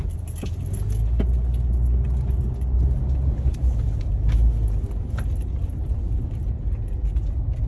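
2001 Jeep Cherokee's 4.0-litre straight-six and drivetrain in four-wheel-drive low range, heard from inside the cabin while crawling over loose gravel: a steady low rumble, a little louder from about a second in, with scattered light clicks and rattles.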